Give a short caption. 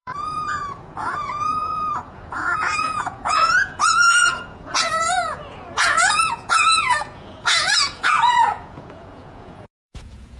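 Young puppies whimpering and yipping.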